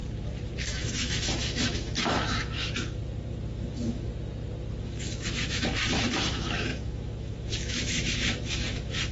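Kitchen knife slicing cabbage on a cutting board: three runs of quick cuts, with a sharper knock of the blade on the board about two seconds in. A low steady hum lies underneath.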